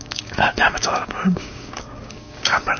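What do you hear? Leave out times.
Close-miked chewing and mouth sounds from eating chicken fajitas and rice.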